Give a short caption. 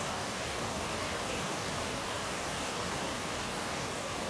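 Creek waterfall pouring over a low dam in a steady, loud rush of water.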